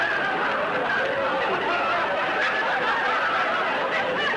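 Studio audience laughing steadily, many voices chuckling together in reaction to a joke's punchline.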